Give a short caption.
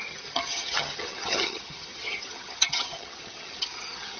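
A metal spoon stirring chicken curry in a metal pot over a wood fire, clinking against the pot a few times, with the curry sizzling underneath.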